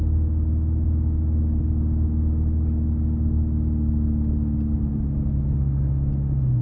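Four-wheel-drive car engine heard from inside the cabin, droning steadily while driving. From about five and a half seconds in, its pitch falls as the car slows, and it is quieter near the end.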